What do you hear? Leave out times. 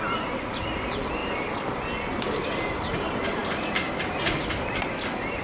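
A group of birds calling together: many short chirping calls repeating and overlapping, with a few sharp clicks among them.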